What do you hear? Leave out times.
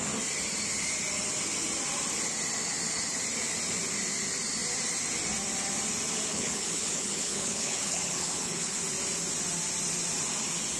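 Deckel Maho DMG 50Evo five-axis machining center running: a loud, steady machine hiss and whir, strongest in a high hiss.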